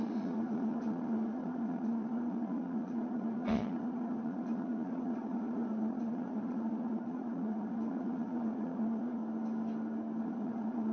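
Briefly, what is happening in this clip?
Steady electric hum of a stopped electric train's onboard equipment, heard from inside the carriage.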